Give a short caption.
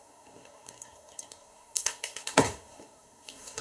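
Small plastic Lego pieces clicking faintly as round studs are pressed onto a minigun's barrel cluster.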